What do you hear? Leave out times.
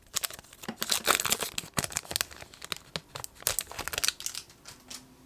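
Foil wrapper of a Topps Chrome baseball card pack being torn and peeled open.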